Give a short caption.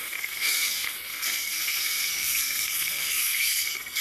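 Dental high-speed air-turbine handpiece running with its water spray, a hissing whine.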